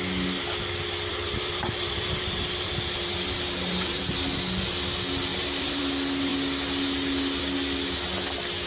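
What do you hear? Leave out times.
Steady whirring machine noise, like a motor or fan running, with a constant hum and low tones that come and go. Scattered light clicks and taps of plastic door-mirror parts being handled and fitted.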